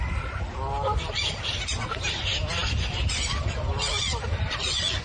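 A flock of Canada geese honking, many calls overlapping and repeating. From about one and a half seconds in, shorter, higher calls join in. A steady low rumble runs underneath.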